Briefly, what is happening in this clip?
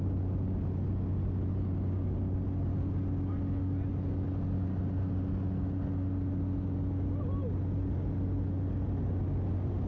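A jump plane's engine and propeller drone steadily and loudly inside the cabin.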